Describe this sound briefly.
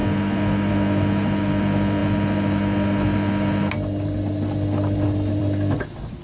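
Panasonic front-loading washing machine's drum motor running with a steady hum as the drum turns the laundry through the wash water, with a few light clicks.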